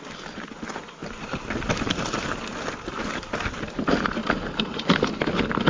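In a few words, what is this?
mountain bike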